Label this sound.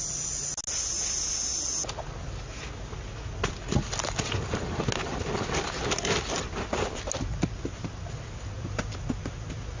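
digging pole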